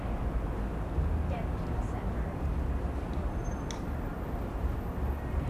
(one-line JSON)
{"date": "2018-06-27 20:55:00", "description": "the abuse these beautiful peoples suffered and so many countless others in similar situations as the americas and other places were colonized by the christian terrorists of centuries previous and the current times can not be fathomed in the breadth and width of its brutality and heartlessness. they amd other non white non christian people were forced into slave labor to build disgusting places like this that stand and are celebrated to this day as symbols and realities of the ongoing settler colonialist genocide.", "latitude": "35.69", "longitude": "-105.94", "altitude": "2136", "timezone": "America/Denver"}